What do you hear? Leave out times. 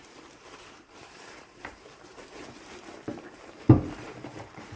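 Rustling and crinkling of packaging wrap as it is pulled off a small blender's parts, with a few sharp knocks along the way.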